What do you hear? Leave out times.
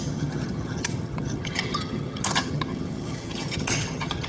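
Amazon Echo Spot being taken apart by hand: its plastic parts and ribbon-cable connectors give scattered small clicks and short scrapes, with a steady low hum underneath.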